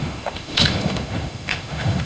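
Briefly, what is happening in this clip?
A person chewing and smacking her lips over a mouthful of smoked sausage, with many short wet mouth clicks at irregular intervals.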